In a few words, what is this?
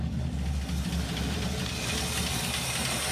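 truck engine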